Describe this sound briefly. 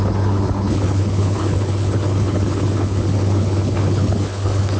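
Boat motor running steadily under way, with water rushing along the aluminium hull and wind on the microphone.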